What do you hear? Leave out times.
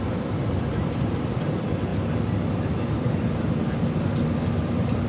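Steady jet airliner cabin noise in cruise, heard from inside the passenger cabin: an even rush of engine and airflow noise, heaviest in the low end.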